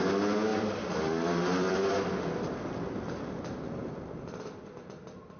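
Lambretta scooter's two-stroke engine revving up under way, rising in pitch twice. It then eases off with a run of sharp pops and fades out near the end.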